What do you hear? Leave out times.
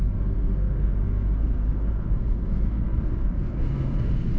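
Car driving at steady speed, heard from inside the cabin: a continuous low road rumble from tyres and engine.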